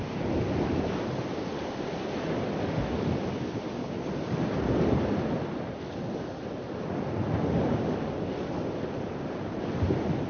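Sea surf washing onto a rocky shore, a steady rushing noise that swells and eases in slow surges, with some wind.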